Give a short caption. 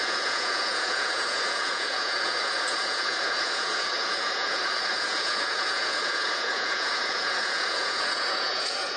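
Backpacking gas-canister stove burning with a steady hiss under a small pot of water being heated.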